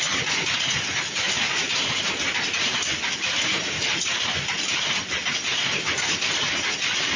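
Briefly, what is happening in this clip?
Reed mat weaving machine running.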